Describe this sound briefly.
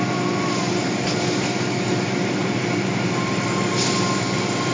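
Automatic car wash machinery running, heard from inside a car: a steady whirring hum of motors and swinging cloth strips with spattering spray.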